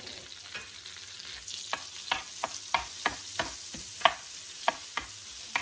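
Melted butter and ghee sizzling in a non-stick frying pan as whole cloves, cardamom and cinnamon fry in it, with a black spatula stirring and knocking against the pan about three times a second from about one and a half seconds in.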